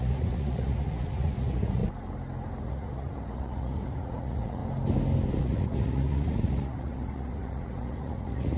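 Boat engine running steadily, a low drone, heard from on board.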